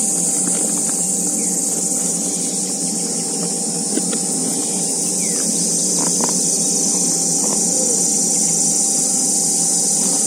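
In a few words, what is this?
insects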